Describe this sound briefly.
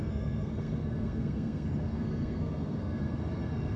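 Steady cabin noise of an Embraer ERJ-145 in flight: its rear-mounted Rolls-Royce AE 3007 turbofans running, with a deep rush of airflow. Several thin high engine whines sit above it and shift slightly in pitch now and then.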